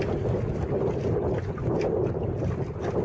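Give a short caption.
Wind buffeting the microphone over water washing and splashing along the hull of a small sailing duck punt, in uneven gusts.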